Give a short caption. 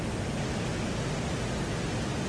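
Stream water rushing, a steady full rush.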